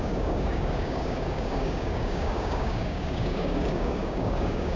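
Wind rushing over a GoPro action camera's microphone while riding a bicycle: a steady low rumble with no breaks.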